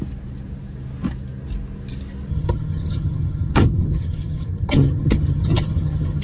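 Car door slammed shut with a loud thud about three and a half seconds in, followed by a second door thud a second later, over the steady low hum of the idling vehicle.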